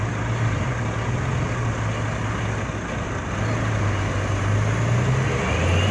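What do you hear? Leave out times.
DAF XF truck's diesel engine running under load as it pulls a loaded trailer, a steady low drone over road and tyre noise.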